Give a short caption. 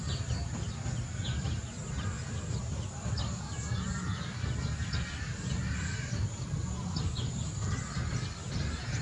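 Outdoor ambience: a steady low rumble with faint, scattered bird chirps and a few soft wavering calls.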